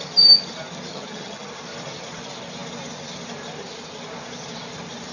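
Steady low background hum, with one short, loud, high-pitched beep just under half a second in.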